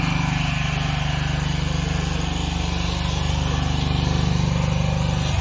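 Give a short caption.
A steady low mechanical hum under a background of faint voices.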